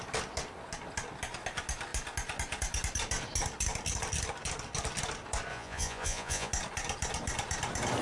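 Wire whisk rapidly clicking and scraping against the sides and bottom of a metal saucepan as a thin milk-and-egg pudding mixture is whisked while it heats, to keep it from getting lumpy. The clicks come several a second, unevenly.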